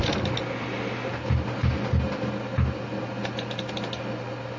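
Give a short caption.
Scattered computer keyboard and mouse clicks over a steady low hum.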